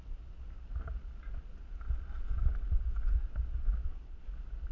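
Mountain bike rolling over a loose, rocky trail: a low rumble of bumps and wind with scattered knocks and rattles, getting louder and rougher about one and a half seconds in.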